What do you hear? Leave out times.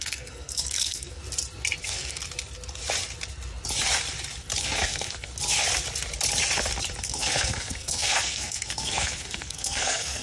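Hands squeezing and scrubbing raw snail meat with gritty white grains in a stainless steel bowl.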